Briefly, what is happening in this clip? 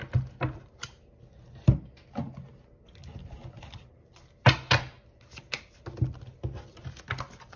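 A deck of tarot-size cards being shuffled by hand: a quick run of card flicks and slaps in spells.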